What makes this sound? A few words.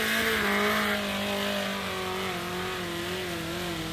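car engine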